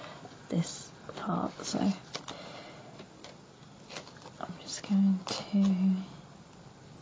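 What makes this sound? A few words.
human voice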